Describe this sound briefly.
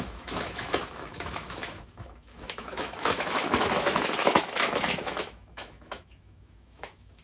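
Crinkly plastic snack bags rustling and crackling as they are handled and put away, with sharp clicks and taps. The sound comes in irregular bursts with quieter gaps between them.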